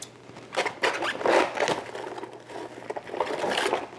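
Plastic cling wrap crinkling in irregular bursts of rustles and sharp crackles as it is pulled out and stretched over a stainless steel mixing bowl.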